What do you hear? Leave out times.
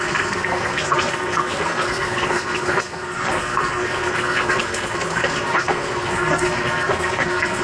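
Water running into a front-loading washing machine's drum as it fills, heard from inside the drum: a steady rush of water with a steady hum underneath.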